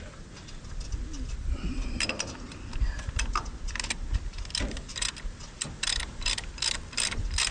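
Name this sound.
ratchet spanner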